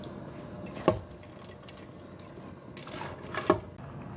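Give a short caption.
Soup boiling in a stainless steel pot, a steady bubbling, with a few sharp clinks and knocks against the pot as ingredients are tipped in and stirred.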